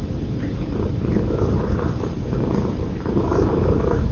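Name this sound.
cat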